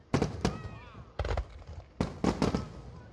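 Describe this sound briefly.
Aerial fireworks shells bursting at a display: about six sharp booms in quick succession, each trailing off in an echoing rumble.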